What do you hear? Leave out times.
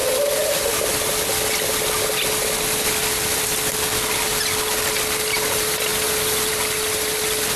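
Kitchen tap running into a stainless steel sink as tie-dyed cotton towels are rinsed out by hand.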